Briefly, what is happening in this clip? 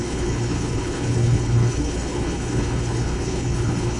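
Steady low hum of shipboard machinery and ventilation in an engine control room, wavering slowly in strength.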